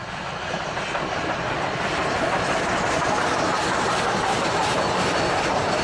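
Union Pacific steam locomotives Big Boy 4014 (a 4-8-8-4 articulated) and 4-8-4 No. 844 double-heading a train past, growing steadily louder as they approach: a rush of running gear, rolling wheels and steam hiss, with clickety-clack of wheels over the rails. A faint high steady squeal comes in near the end.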